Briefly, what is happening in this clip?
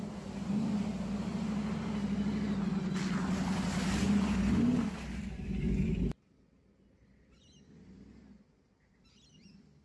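Toyota Land Cruiser V8 engine revving under load while it drives through a muddy puddle, with water and mud splashing.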